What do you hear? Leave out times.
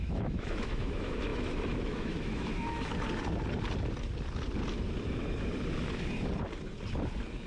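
Mountain bike descending a rough dirt trail at speed: steady wind buffeting on the microphone over the rumble of tyres on dirt and the rattle of the bike's chain and suspension, with frequent small knocks over bumps.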